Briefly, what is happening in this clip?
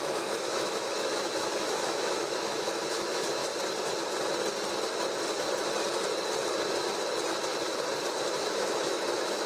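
Built-in conical burr grinder of a Capresso CoffeeTEAM GS coffee maker grinding whole coffee beans on its coarse setting: a steady mechanical grinding noise with a thin high whine running through it.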